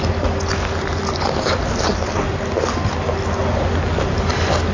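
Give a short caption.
A person chewing food, with frequent short mouth clicks and smacks, over a steady low hum.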